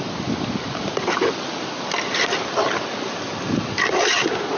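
A metal spatula stirring chicken pieces in a large metal pot, scraping against the pot a few times, loudest about four seconds in, over the steady sizzle of the frying masala.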